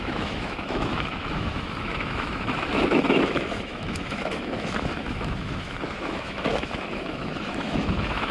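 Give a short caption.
Mountain bike riding over a snow-covered trail: steady wind rumble on the microphone with tyre noise on the snow and frequent small knocks and rattles from the bike over bumps.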